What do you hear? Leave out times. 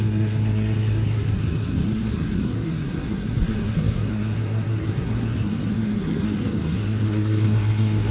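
Riding lawn mower engines running steadily while mowing grass, the drone swelling and fading as a mower passes closer and farther away.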